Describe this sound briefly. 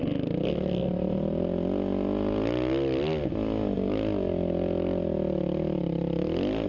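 ATV engine running under load, its pitch rising and falling with the throttle again and again.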